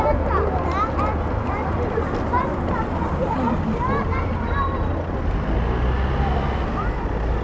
Berlin: Vermessungspunkt Maybachufer / Bürknerstraße - Klangvermessung Kreuzkölln ::: 29.03.2011 ::: 10:15